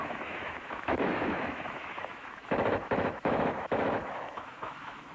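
Gunfire: shots with ringing tails. One fades out at the start, another comes about a second in, and a quick run of about five shots follows around two and a half to three and a half seconds in.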